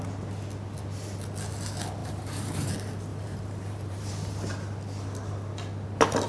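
A knife cutting through a baked sponge cake, with soft scraping and rustling as the blade works through the crumb. Near the end come a few short knocks and one sharp click. A low steady hum runs underneath.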